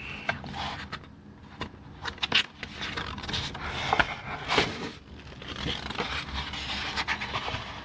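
Fingernails scratching and tracing over a paper calendar page: irregular soft scraping strokes with a few sharp little clicks.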